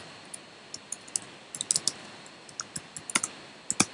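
Typing on a computer keyboard: irregular keystroke clicks in small clusters with short pauses between them.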